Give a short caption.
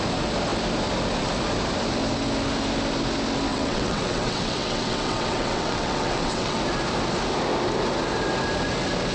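NS-74 rubber-tyred metro train at a station platform, running with a steady hum and noise from its equipment.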